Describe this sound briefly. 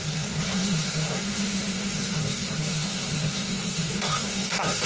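Chicken sausages and tomato-onion masala sizzling in a frying pan while a metal spoon stirs them, scraping and clicking against the pan.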